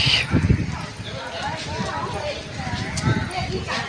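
Irregular low thumps of footsteps and handling on a hand-held phone's microphone as the person holding it walks, with a short hiss about the start and faint voices underneath.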